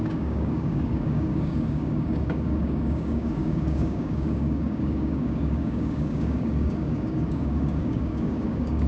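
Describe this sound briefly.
Engine-room machinery running with a steady, loud low drone.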